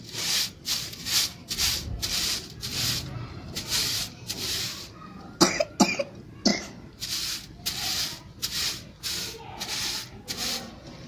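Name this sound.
broom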